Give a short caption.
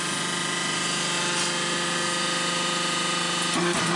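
Hydraulic power unit of a soil interlocking brick machine starting up at a control-panel button and running with a steady hum, working the machine's lower hydraulic cylinder.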